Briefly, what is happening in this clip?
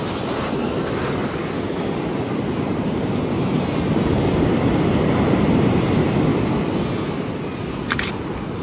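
Ocean surf breaking and washing on the beach, with wind on the microphone.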